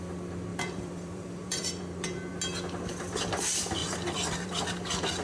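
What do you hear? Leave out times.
Metal spatula scraping and clinking against a metal kadhai as a spiced chilli-garlic-ginger paste is stirred and roasted in oil, in an uneven run of scrapes with a few sharper clinks.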